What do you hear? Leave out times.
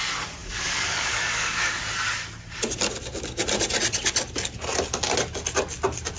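Hands rubbing and pressing upholstery fabric over foam onto a van's metal window flare.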